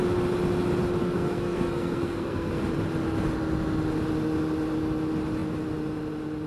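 Triumph Speed Four's inline-four engine running smoothly at a steady cruise, with wind rush over the helmet microphone; the motorcycle no longer stutters now that a loose battery positive terminal has been tightened. The sound fades out near the end.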